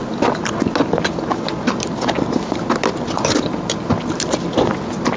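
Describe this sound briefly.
A person eating soft chocolate cream cake from a spoon, picked up close by a clip-on microphone: an irregular run of wet mouth smacks and clicks.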